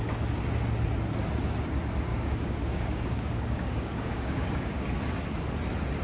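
Steady city street ambience: a low hum of distant traffic.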